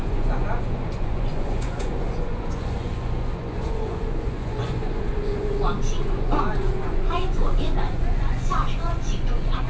Yangpu District, Shanghai - Line 8 (Shanghai Metro)
from Siping Road station to Huangxing Road station, erhu, Binaural recording, Zoom H6+ Soundman OKM II
26 November, ~11:00